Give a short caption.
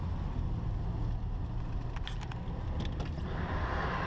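A vehicle driving on a rural road, heard from inside the cab as steady low road and engine rumble.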